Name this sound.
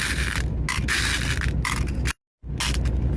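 stone beads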